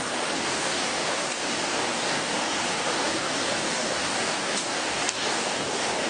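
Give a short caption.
Steady rushing of a flowing river, an even noise without pauses.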